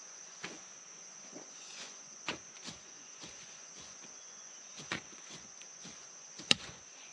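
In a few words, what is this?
hoe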